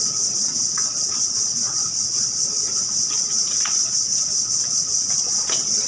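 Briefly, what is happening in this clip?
Steady, high-pitched chorus of insects, with a few faint clicks here and there.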